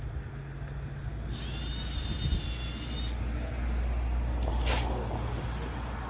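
Cordless drill whining for about two seconds while working on the sled's ski crossbar, the motor pitch wavering. Under it runs a low rumble of a car passing on the street, loudest past the middle, with a single click near the end.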